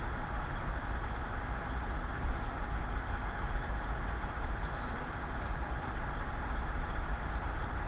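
Freightliner truck's diesel engine idling steadily, a constant low rumble with a faint steady whine above it.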